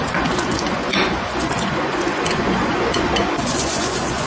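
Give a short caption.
Food being scraped out of a glass mixing bowl into a ceramic bowl with a wooden utensil: soft rubbing with a few sharp clinks.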